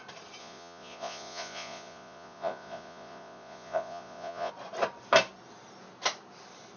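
Metal lid of a Focusrite Scarlett 18i6 audio interface being fitted back onto its chassis by hand: light scrapes and clicks of metal on metal, with a sharp knock about five seconds in and another about a second later.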